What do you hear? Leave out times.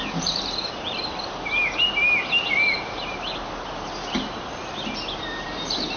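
Small birds calling faintly over a steady outdoor hiss.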